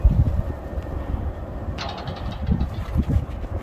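Wind buffeting the microphone in uneven low gusts, with a sharp knock about two seconds in and another at the very end.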